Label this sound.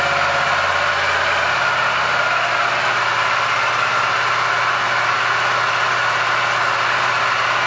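motorcycle engine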